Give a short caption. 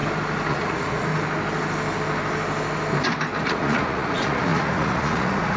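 JCB backhoe loader's diesel engine running steadily under load while its bucket digs a trench in soil, with irregular knocks from the digging scattered through it.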